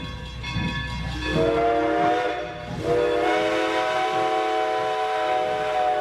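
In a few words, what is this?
steam locomotive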